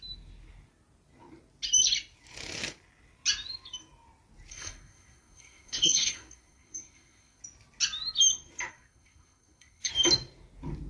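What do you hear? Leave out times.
Caged European goldfinch and greenfinch.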